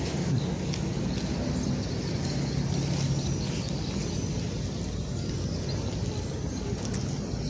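Steady outdoor background noise with a faint low hum, and one short sharp knock about half a second in.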